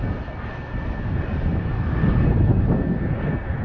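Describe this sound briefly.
Mitsubishi F-2 fighter's single turbofan jet engine on landing approach and touchdown: a continuous rumbling roar with a high whine that wavers.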